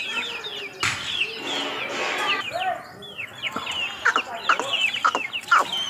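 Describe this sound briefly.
Young Aseel chicks peeping.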